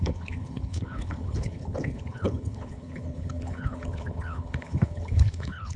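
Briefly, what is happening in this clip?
Water lapping and splashing against the hull of a sailing kayak under way, over a low rumble of wind, with scattered faint short squeaks.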